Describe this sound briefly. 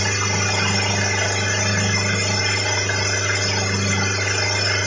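Wooden boat's engine running steadily under way at cruising speed: a constant drone with a high whining tone, over the rush of the bow wake.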